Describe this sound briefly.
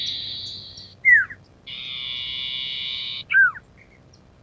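Common iora singing: a dozen or so short phrases of rapid, buzzy trilling, several of them ending in a quick downward-sliding whistle.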